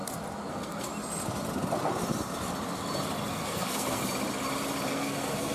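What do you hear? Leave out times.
Diesel locomotives running in a rail yard: a steady engine hum with the noise of rolling rail cars.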